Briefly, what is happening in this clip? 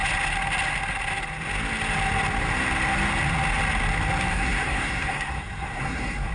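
Polaris RZR XP 1000 side-by-side's engine running hard over sand dunes.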